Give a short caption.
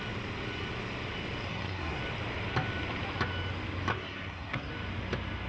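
Heavy diesel earthmoving machinery runs steadily: a Caterpillar bulldozer and an excavator working sand.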